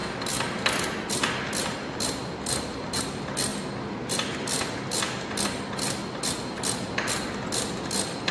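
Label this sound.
ratchet wrench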